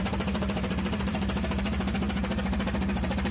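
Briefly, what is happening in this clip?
Small wooden fishing boat's engine running loud and steady while underway, a constant low drone with no change in speed.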